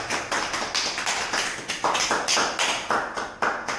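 Hands clapping: a quick, steady run of claps, about four or five a second, dying away near the end.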